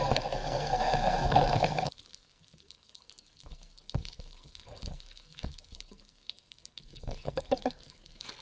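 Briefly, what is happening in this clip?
Underwater sound picked up by a diver's camera.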